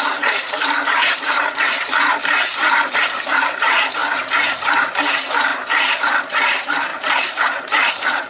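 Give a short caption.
Hand-milking a cow into a steel pail.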